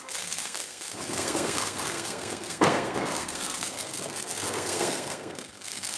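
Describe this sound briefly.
Ground fountain fireworks spraying sparks: a steady hiss with scattered crackles and sharp pops.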